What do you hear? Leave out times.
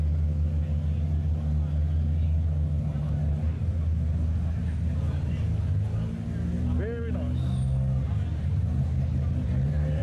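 Ford Falcon XB's engine running, idling with several throttle blips that raise the revs and let them fall back, as the car starts to pull away.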